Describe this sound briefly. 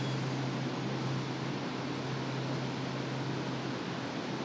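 São Paulo Metro Fleet P train pulling into the station and braking to a stop.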